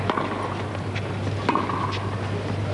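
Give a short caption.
Tennis rally.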